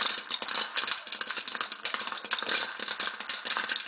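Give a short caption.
Homegrown popcorn popping hard inside a covered aluminium pan on the stove.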